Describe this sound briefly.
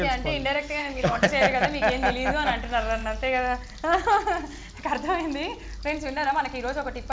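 Mostly talking, with chicken pieces deep-frying in oil in a kadai underneath.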